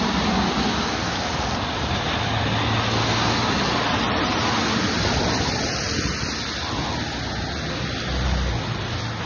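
Steady road traffic noise, with some wind on the microphone.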